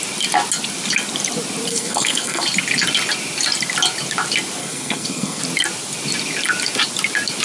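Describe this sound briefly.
Raccoon lapping water and dabbling its paws in a stainless-steel bowl: faint, irregular little drips and splashes.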